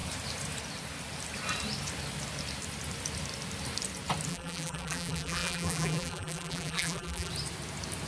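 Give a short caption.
Hundreds of baby black apple snails feeding on soft vegetable pieces in a tank: faint, scattered clicks and crackles over a steady low hum.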